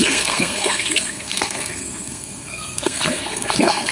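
Fish splashing and plopping at the pond surface as they snap up feed: a scatter of small, irregular splashes.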